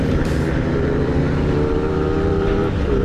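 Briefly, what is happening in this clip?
Motorcycle engine running at speed with wind noise.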